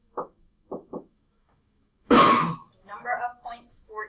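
A single loud cough from a person, lasting about half a second, a little past the middle. Softer voices follow it.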